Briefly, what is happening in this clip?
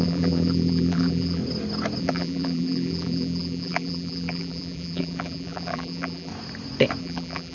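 Crickets trilling steadily, with scattered light metallic clicks and rattles as a wire grill basket is closed and its wire fastener twisted shut by hand.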